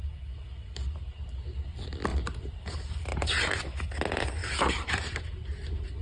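A page of a paper picture book being turned: soft rustles and scrapes with a few light clicks, busiest in the middle, over a low steady hum.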